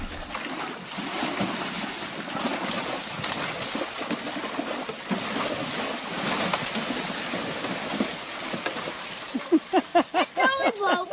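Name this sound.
water splashing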